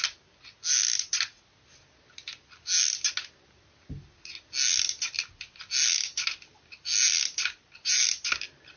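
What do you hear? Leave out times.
Hot glue gun being squeezed again and again.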